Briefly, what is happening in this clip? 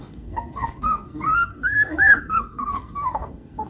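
Young puppies whimpering and squeaking.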